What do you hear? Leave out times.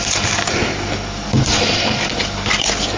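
Scattered light clicks and taps of things being handled on a desk.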